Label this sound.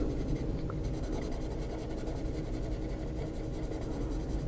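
colored pencil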